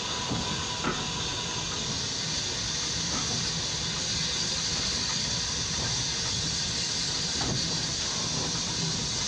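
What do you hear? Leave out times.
Small steam tank locomotive on the move, heard from its front end: steady running noise with scattered clicks from the rails.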